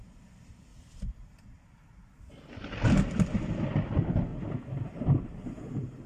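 Thunder rolling in about two and a half seconds in: a loud, deep rumble with many crackling peaks that lasts about four seconds, then dies away.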